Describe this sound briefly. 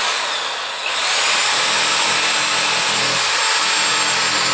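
Electric drill spinning a wire cup brush against the rusty steel frame of a washing machine, scouring off the rust. The drill's whine and the brush's scraping run almost continuously, easing off briefly a couple of times, with the pitch dropping before the drill speeds up again.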